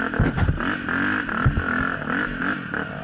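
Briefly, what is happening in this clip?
Dirt bike engine revving up and down again and again under the rider's throttle, with several sharp knocks and clatter from the bike over rough ground.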